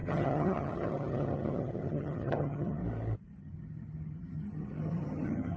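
BMW 335i's turbocharged inline-six through an AWE Tuning mid-pipe-back exhaust, revving, with one sharp crack a little before the middle. After an abrupt cut, the exhaust note rises steadily in pitch as the car accelerates away.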